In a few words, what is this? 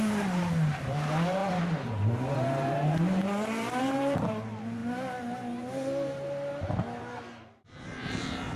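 rally car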